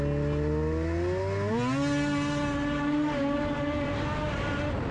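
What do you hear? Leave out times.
Racing snowmobiles' two-stroke engines, several at once, revving up and falling back again and again as the sleds are throttled around a snocross track.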